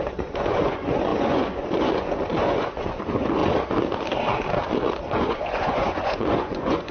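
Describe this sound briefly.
Ice being bitten and chewed: a dense, continuous run of crisp crunches from green powder-coated frozen ice, two eaters' crunching layered together.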